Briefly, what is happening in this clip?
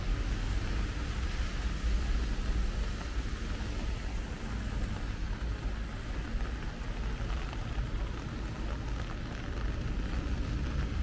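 Road traffic on rain-wet streets: tyres hissing on the wet asphalt over a low rumble of engines.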